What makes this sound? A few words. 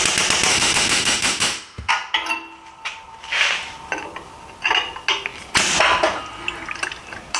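hydraulic press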